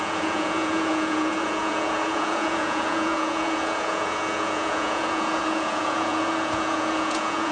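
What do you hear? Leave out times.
Hoover Turbomaster upright vacuum cleaner running steadily while it is pushed across rugs and a wooden floor, an even motor drone with a held tone.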